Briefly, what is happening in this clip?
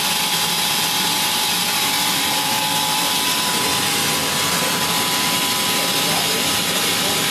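STUDER S31 cylindrical grinding machine running while grinding a bearing ring.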